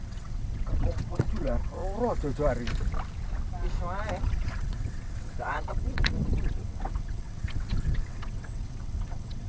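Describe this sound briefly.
Steady low rumble aboard a small outrigger fishing boat at sea, with voices talking now and then over it.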